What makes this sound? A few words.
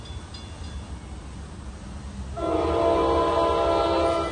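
train horn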